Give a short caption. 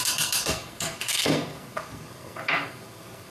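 Ratcheting crimp tool (JX-1601) crimping insulated wire connectors: a couple of single clicks.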